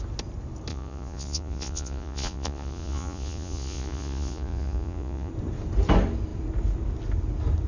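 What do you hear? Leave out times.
Car engine running, heard from inside the cabin as a steady low rumble, with scattered light clicks and rattles.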